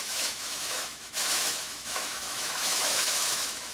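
Plastic bag rustling and crinkling as an item is unwrapped from it by hand, in a few stretches broken by short pauses.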